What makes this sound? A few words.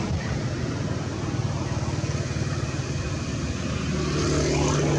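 engine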